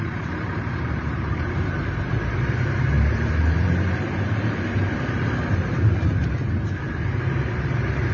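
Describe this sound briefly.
Scania K380 bus's rear-mounted DC12 06 inline-six diesel (380 hp) running under way.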